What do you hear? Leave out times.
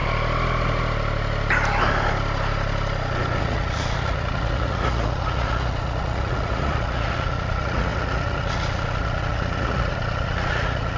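Triumph Street Triple RS's 765 cc three-cylinder engine running steadily at low revs as the motorcycle is ridden slowly through a tight U-turn.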